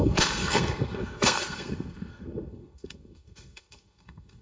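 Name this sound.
shotgun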